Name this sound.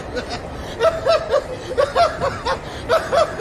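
laughter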